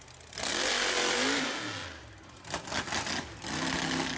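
Monster truck engine revving hard, its pitch rising and falling, with a quick run of sharp knocks and clatter about three seconds in before the engine surges again.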